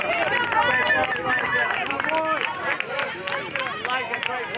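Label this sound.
crowd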